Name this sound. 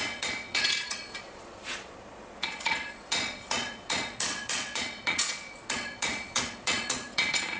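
hammer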